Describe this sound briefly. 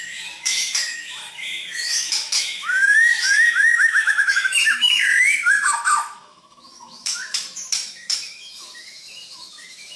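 White-rumped shama singing in loud phrases: clear falling whistles and quick trills mixed with rough, rasping notes fired in rapid bursts, with short pauses between phrases.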